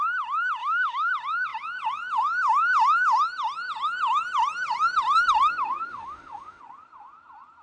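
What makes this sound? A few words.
police siren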